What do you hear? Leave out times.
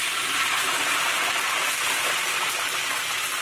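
Chicken pieces frying in hot oil in a kazan.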